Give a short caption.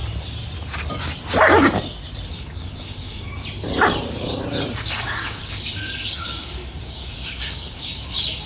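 Miniature schnauzer puppies crowding a food bowl.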